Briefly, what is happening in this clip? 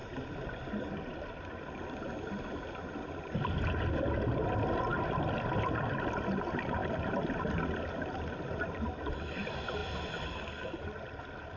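Underwater sound of a scuba diver breathing through a regulator: a few short hisses of inhalation and gurgling bursts of exhaled bubbles.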